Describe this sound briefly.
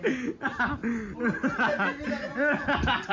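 Several people laughing together in quick, repeated bursts.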